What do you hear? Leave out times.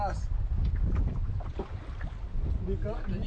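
Wind buffeting the microphone as a steady low rumble on open water, with people's voices talking on and off.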